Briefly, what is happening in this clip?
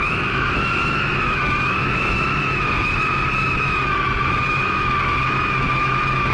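Syma X5C quadcopter's small electric motors and propellers whining steadily, heard up close from the drone's own onboard camera.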